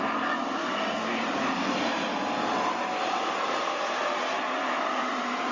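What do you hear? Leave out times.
A pack of WISSOTA street stock race cars' V8 engines running hard at racing speed on a dirt oval, a loud, steady, continuous engine noise.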